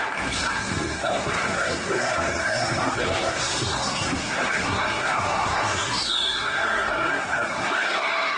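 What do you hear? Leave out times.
Live basketball game sound on a hardwood gym court: the ball bouncing as it is dribbled, sneakers squeaking in short high glides, and voices of players and onlookers.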